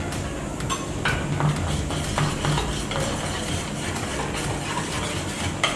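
Wire whisk stirring thick semolina and yogurt batter in a stainless steel bowl, the wires scraping and clicking irregularly against the metal.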